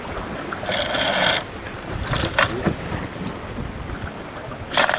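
Farr 30 racing sailboat's sheet-trimming deck hardware clicking in ratcheting bursts, one about a second in and a louder one near the end, with lighter clicks between. Under it runs a steady hiss of wind and water.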